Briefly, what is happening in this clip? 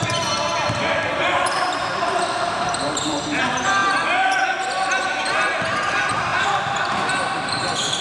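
Live basketball game sounds in a large gym: a basketball dribbled on a hardwood court, sneakers squeaking and players calling out, with no clear words.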